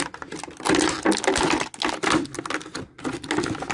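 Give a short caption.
Clear plastic blister tray and plastic sleeve crinkling and crackling as hands pull an action figure out of its packaging, in irregular bursts with short pauses.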